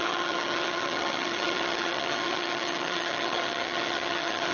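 Motor drive of a model railroad dropping turntable running steadily, a level mechanical hum with a steady whine, as the hinged turntable section swings on its pivot.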